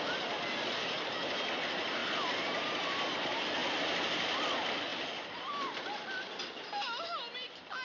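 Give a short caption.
Roller coaster riders screaming in long, high, wavering cries over the continuous rattling rumble of the coaster cars running on the track.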